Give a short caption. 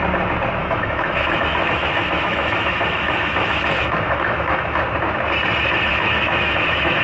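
Old lathe running with a motorcycle wheel hub spinning in its chuck while a boring tool cuts inside the hub's bearing bore. A steady mechanical clatter with fast, even ticking underneath.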